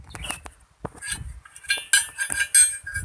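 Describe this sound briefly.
Thin steel rod being bent by hand around steel pins on a wooden bending jig: irregular metallic clinks and scrapes of the rod against the pins, with a few duller knocks.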